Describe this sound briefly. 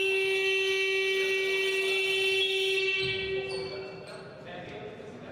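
Basketball game in a gym: the ball bouncing and sneakers squeaking on the hardwood floor, with players' shouts.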